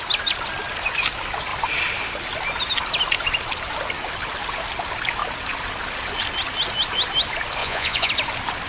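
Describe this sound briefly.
Forest ambience: a steady rushing hiss.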